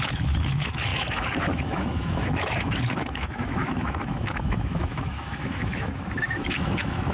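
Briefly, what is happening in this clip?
Road noise from a vehicle under way: a steady low rumble of engine and tyres, with wind buffeting the microphone.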